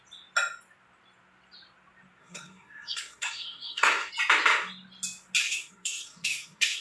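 Close-miked eating sounds: a spoon and fork clinking and scraping on a plate of rice, then a quick run of chewing and lip-smacking sounds, about two or three a second, through the second half.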